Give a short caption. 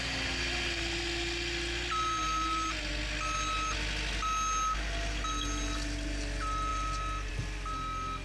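Cat 259D compact track loader's diesel engine running as the machine drives about, its engine speed rising and falling several times.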